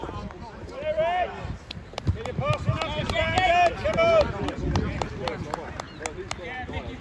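Distant raised voices of players and spectators calling out across a football pitch, over a low rumble, with scattered short sharp knocks.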